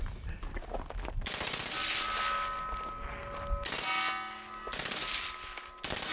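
Suppressed full-auto AR-15 fired in five short bursts, the first and longest about a second in. After each burst a steel target rings on for a second or more.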